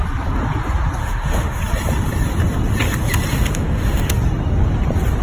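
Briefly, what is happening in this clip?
Outdoor traffic and wind noise: a steady low rumble on the microphone.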